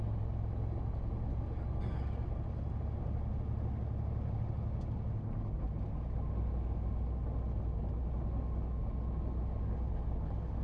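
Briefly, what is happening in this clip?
Semi truck's diesel engine and road noise heard from inside the cab while driving, a steady low drone whose pitch shifts a few times.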